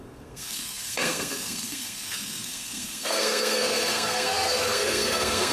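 Corded vacuum cleaner switched on a little past three seconds in, its motor running steadily with a high whine. Before that there is a steady hiss, with a sharp click just over a second in.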